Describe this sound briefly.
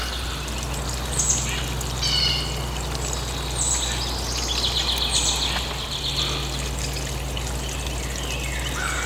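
Backyard songbirds chirping and twittering.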